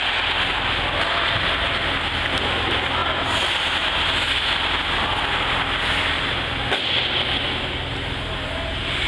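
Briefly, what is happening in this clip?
Ice hockey game ambience in a rink: a steady rushing noise with a low hum underneath and faint voices now and then.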